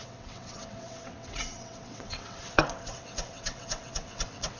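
A chef's knife chopping fresh herbs on a wooden butcher-block board: short, even knocks about four a second, starting a little over halfway in after a brief rustle.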